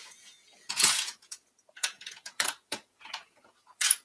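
Loose plastic LEGO pieces clicking and rattling as a hand sifts through a pile of them on a wooden tabletop, in short irregular clatters.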